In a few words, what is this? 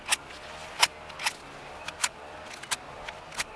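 clicks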